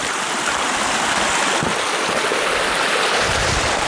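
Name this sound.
stream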